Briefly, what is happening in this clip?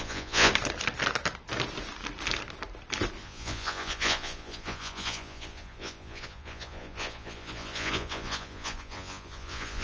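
Clear plastic bag crinkling and rustling as hands slide a spiral-bound sketchbook out of it, with irregular crackles throughout.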